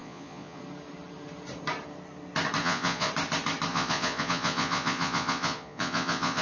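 Metal spatulas chopping ice cream mix on a stainless steel cold plate: a fast, even run of metal-on-metal strikes, about eight a second, starting nearly two and a half seconds in, with a brief pause about five and a half seconds in. A steady low hum from the cold plate machine runs underneath.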